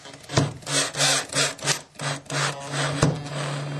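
A drill driving a wood screw home into a wooden carpet transition strip, with the screw grinding through the wood: a run of short bursts with a steady motor hum under them, then a longer unbroken run near the end.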